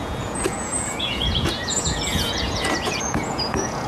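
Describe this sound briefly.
Fist knocking a solid-wood hive side board down onto its corner stick to seat the joint.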